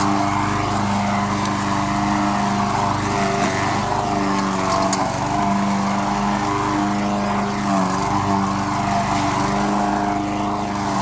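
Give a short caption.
A Troy-Bilt push mower's small single-cylinder engine runs steadily while cutting grass.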